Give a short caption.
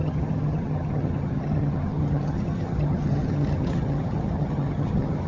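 Steady low rumble of road and engine noise from a moving car, heard inside the cabin, with a few faint clicks.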